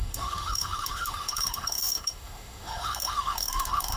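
Spinning reel being cranked in short spells, reeling in line with the rod bent under load: the reel's gears whirr with rapid clicking, with a brief pause partway through.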